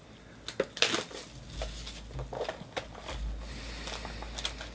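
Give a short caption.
Plastic shrink-wrap on sealed trading-card boxes being torn off and crumpled in the hands, with sharp taps and clicks as the boxes and card packs are handled.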